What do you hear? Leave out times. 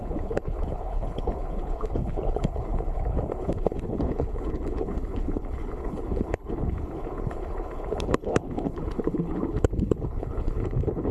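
Underwater sound through a submerged camera: a dense, muffled low rumble and gurgle of moving water, with a few sharp clicks.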